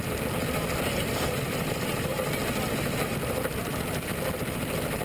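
Mini Sprint race car engines idling, a loud, steady rumble picked up by a camera mounted on the car.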